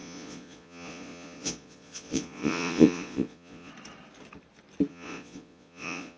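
Handling noise from assembling a model kit: a few sharp clicks and soft scraping as a small screwdriver works at the parts. The loudest click comes about two and a half seconds in.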